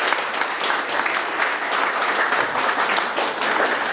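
Audience applauding, many people clapping at a steady level.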